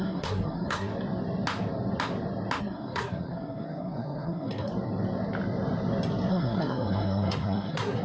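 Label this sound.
hammer on anvil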